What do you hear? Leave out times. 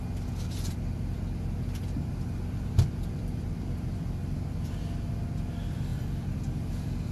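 Steady low hum of a semi truck's engine idling, heard inside the sleeper cab.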